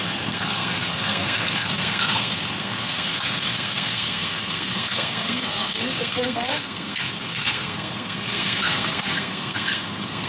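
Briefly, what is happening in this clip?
Cucumber slices sizzling as they are stir-fried in a wok, with a metal spatula scraping and clicking against the wok many times.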